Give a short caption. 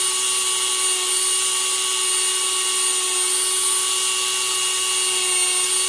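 Dremel rotary tool running at a steady high whine while its bit polishes the inside of a silver coin ring.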